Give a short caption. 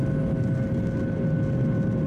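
Steady cabin roar of a Boeing 737-800 climbing out, its CFM56-7B turbofan engines droning with a steady whine over the low rumble of air.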